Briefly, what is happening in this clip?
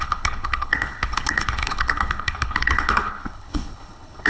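Typing on a custom 65% mechanical keyboard with Holy Red Panda tactile switches lubed with Tribiosys 3204, a brass plate in a stacked-acrylic case, and thick SA double-shot ABS keycaps: a fast, continuous stream of key clacks.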